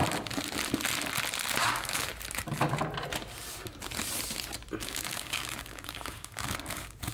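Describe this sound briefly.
Crinkling and rustling of a metallized foil-plastic mailer bag as it is cut and torn open with scissors, in irregular loud spells with short pauses.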